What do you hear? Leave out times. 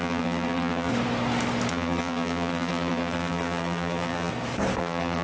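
Steady low hum of a kitchen oven running, with scattered light clicks.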